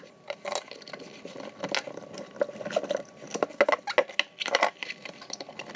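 Shoe lasts being worked back into leather shoes by hand: irregular light knocks, clicks and scuffs of the last against the leather and the bench.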